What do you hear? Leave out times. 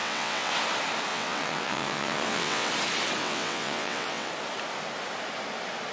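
Ocean surf breaking and washing, with wind buffeting the microphone.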